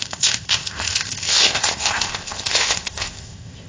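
Foil wrapper of a Pokémon TCG booster pack crinkling and crackling as it is torn open by hand, with one longer, louder crackle about one and a half seconds in. The crackling stops a little after three seconds.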